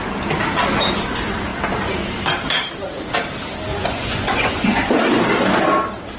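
Crab pieces sizzling in a steel frying pan of masala over a gas flame while a metal spoon stirs them, scraping and clicking against the pan. The sizzling swells for a moment a little past the middle.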